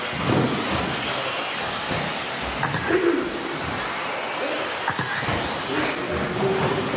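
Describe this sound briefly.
2WD RC buggies racing on an indoor track, their motors whining up and down in pitch as they accelerate and slow, with scattered knocks from landings and impacts. Indistinct voices sound underneath.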